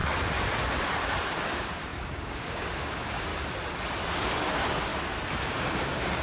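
Small waves breaking and washing up a sandy shore, the surf swelling twice, with a little wind buffeting the microphone.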